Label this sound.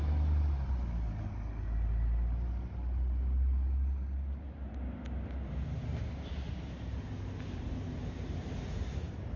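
bus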